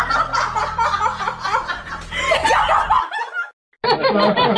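People laughing and snickering over a steady low hum. It cuts off abruptly about three seconds in, and after a short silence more laughing and voices start.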